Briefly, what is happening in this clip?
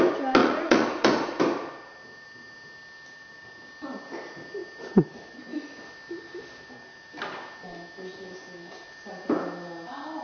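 Plastic toy hammer knocking on a plastic toy workbench.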